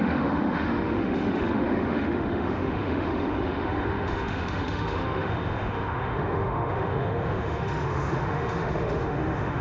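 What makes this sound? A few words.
jet aircraft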